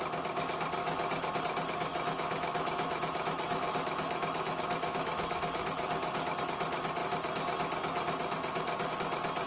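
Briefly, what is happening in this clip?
CNY E900 portable computerized embroidery machine stitching a design automatically: a steady, rapid needle clatter over the hum of its motor, running at an even speed without pause.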